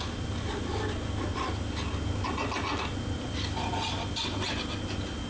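A squeezed plastic bottle of liquid craft glue giving faint, irregular breathy squirts as glue is run along cardstock tabs, with light rubbing and handling of the paper.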